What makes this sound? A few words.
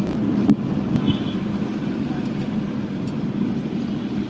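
background rumble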